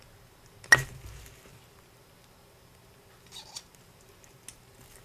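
A copper pocket fountain pen being handled, with one sharp metallic click about half a second in and a few faint light clicks and taps later, over a low steady room hum.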